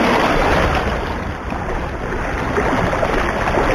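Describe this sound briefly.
Small sea waves washing and lapping against the stones of a rock breakwater.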